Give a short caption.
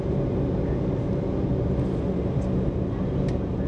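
Cabin noise of an Embraer 190 taxiing, heard from inside the cabin: its GE CF34-10E turbofan engines running steadily at taxi power. A loud, even drone with a few held tones, neither rising nor falling.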